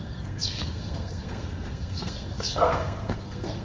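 Small birds chirping in short, high, falling notes, several times over, with a single short dog bark about three seconds in. A low steady rumble runs underneath.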